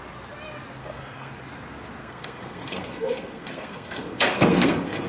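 Corrugated sheet-metal gate rattling and clanking as it is handled, loudest about two-thirds through. A pigeon coos softly in the background.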